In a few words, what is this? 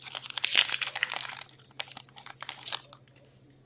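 card wrapper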